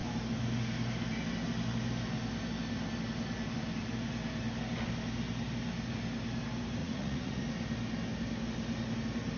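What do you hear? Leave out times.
Steady hum of a powered-up DMG DMU 100P duoBlock five-axis CNC vertical mill running, its motors and pumps giving a constant low drone.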